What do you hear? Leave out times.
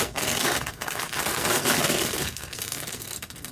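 Clear plastic bag crinkling and crackling as it is pulled off a bundle of diamond painting drill packets.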